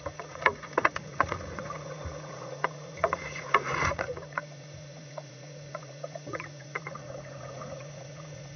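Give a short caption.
Underwater recording through a camera housing: a steady low hum of the camera throughout.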